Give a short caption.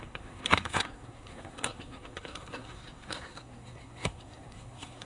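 Plastic clamshell case of a power bank being pried apart by hand and with a thin metal pry tool: irregular scraping and sharp clicks as the snap-fit clips give way.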